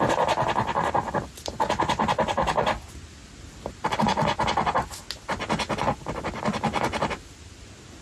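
Coin scratching the latex coating off a Cashword scratchcard's letter squares: faint, rapid scraping strokes in about five short bursts with brief pauses between them.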